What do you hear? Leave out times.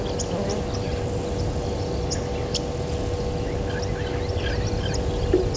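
Outdoor bush ambience: scattered short, high bird chirps and calls over a steady low hum.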